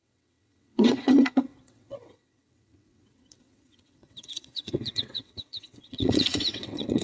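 Domestic chicks peeping, a run of short high cheeps about four or five a second starting about four and a half seconds in, with rustling and scratching from their newspaper-lined box growing louder near the end. A few sharp clicks, the plastic bottle and cap being handled, come about a second in.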